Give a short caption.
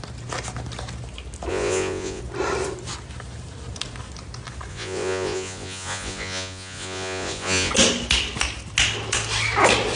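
Pomeranian puppy playing.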